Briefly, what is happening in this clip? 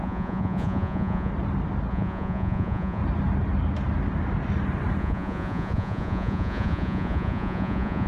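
Steady road traffic noise with a constant low engine hum.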